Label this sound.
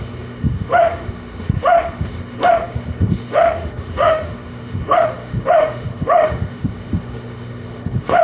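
dog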